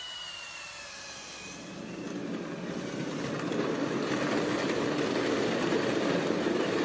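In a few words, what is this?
angle grinder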